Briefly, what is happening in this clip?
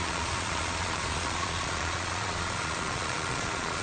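Three-head wide belt sander running: a steady, loud low hum under a broad rushing hiss.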